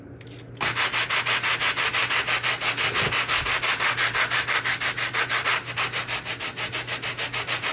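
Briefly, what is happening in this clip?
Balsa wood being hand-sanded with coarse sandpaper, about 80 grit, on a long sanding bar.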